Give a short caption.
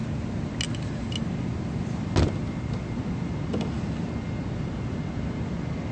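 Hands working wires and spade connectors onto the terminals of an air conditioner's capacitors while fitting a hard-start capacitor. The metal connectors and parts give scattered sharp clicks and small metallic clatters.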